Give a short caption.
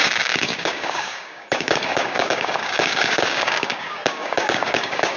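Aerial display fireworks going off in quick succession, with many sharp bangs and crackling bursts.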